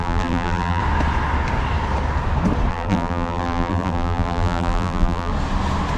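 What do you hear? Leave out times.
City street traffic.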